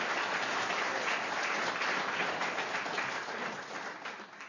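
Audience applauding: many hands clapping together, steady, then dying away near the end.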